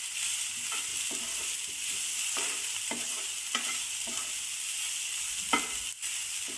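An onion, tomato and coconut masala frying with a steady sizzle in a nonstick pan, while a spatula stirs and scrapes it in short, irregular strokes. The masala is being sautéed until it cooks down dry.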